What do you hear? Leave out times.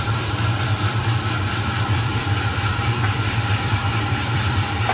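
Electric drum coffee roaster running as green beans are loaded: steady fan noise over a strong low hum.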